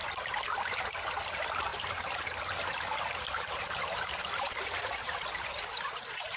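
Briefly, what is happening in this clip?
A small stream trickling and babbling over rocks, a dense, even water sound.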